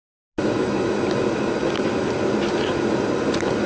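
A Coleman 200A infrared military lantern burning with a steady hiss, starting about half a second in, with two faint clicks near the middle and near the end.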